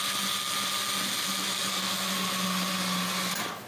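Cordless electric screwdriver running steadily as it drives a screw into the camera's snout, stopping with a click about three and a half seconds in.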